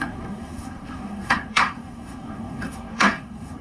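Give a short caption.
A few sharp clinks against a white plate while gulab jamun dough is kneaded and pressed by hand on it.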